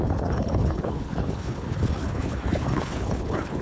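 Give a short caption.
Wind buffeting the microphone on a boat at sea, a steady low rumble with the wash of water and boat noise under it.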